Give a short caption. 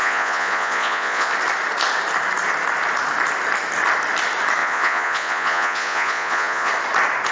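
Audience applauding: steady, sustained clapping from many hands.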